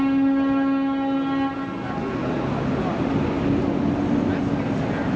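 Vehicle horn sounding one steady, unbroken blast of about two seconds near the start, over the general noise of street traffic and passers-by. A fainter tone at a similar pitch lingers for a few seconds after.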